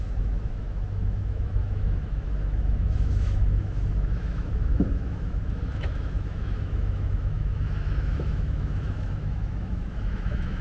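Motor yacht's inboard engine running steadily under way, a low, even drone.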